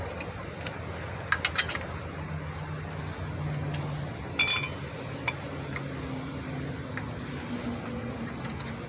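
Lug nuts being spun by hand onto a car wheel's studs: a few light metal clicks about one and a half seconds in and a brighter ringing clink of metal on metal about four and a half seconds in, over a steady low hum.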